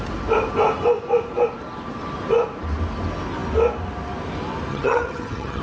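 A dog barking: a quick run of about five barks about half a second in, then single barks roughly every second, over the steady low hum of taxiing jet airliners.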